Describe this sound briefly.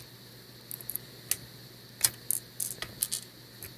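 Small metal lock pins and tweezers clicking and tapping against each other and the pin tray while the pins are handled.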